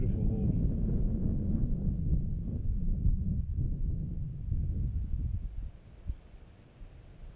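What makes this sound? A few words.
golf club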